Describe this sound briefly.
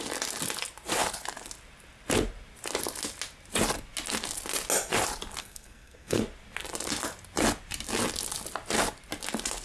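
Fluffy, puffy white-glue inflating slime being stretched, folded and squeezed by hand, giving a dense, irregular run of sticky crackles and small pops.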